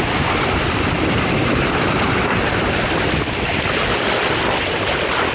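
Steady wind blowing across the microphone over small waves washing up onto a sandy beach.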